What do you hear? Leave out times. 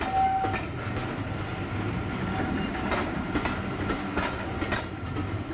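Railway passenger coaches rolling past over a small steel underbridge, wheels clicking rhythmically over the rail joints under a steady rumble. A few short high-pitched tones sound through it.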